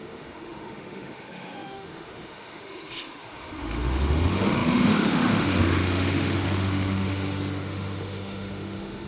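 Diesel engine of a side-loading garbage truck driving past at close range. The engine is heard faintly at first, grows suddenly much louder about three and a half seconds in as the truck draws level, then eases off as it moves on.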